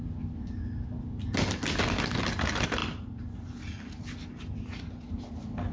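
A deck of oracle cards shuffled by hand: a quick run of card flicks starting about one and a half seconds in and lasting about a second and a half, then softer handling of the cards.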